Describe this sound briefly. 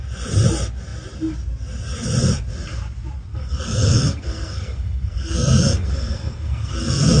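A dog snoring in deep sleep.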